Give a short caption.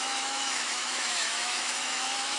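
Motorized pepper mill grinding pepper over a wok, a steady grinding whir with a thin whine that wavers in pitch, while the stir-fry sizzles underneath.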